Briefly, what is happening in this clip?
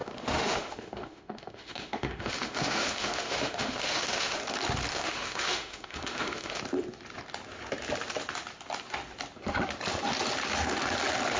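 Cardboard box handled.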